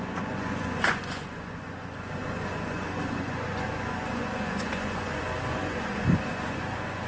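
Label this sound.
diesel engine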